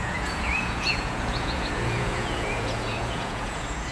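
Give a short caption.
Small birds chirping over and over, over a steady low hum.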